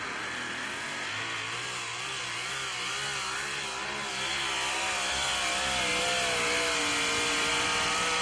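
Four-wheel-drive pulling truck's engine at full throttle, hauling a weight-transfer sled down the track. The revs waver up and down throughout, and the engine gets louder about halfway through.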